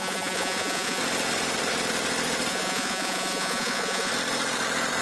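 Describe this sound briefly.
Small Yanmar KT30 two-stroke sprayer engine running.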